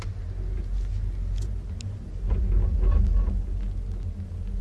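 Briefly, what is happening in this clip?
Steady low rumble and hum while riding a chair lift.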